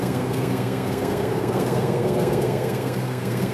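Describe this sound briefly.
Rally car engines.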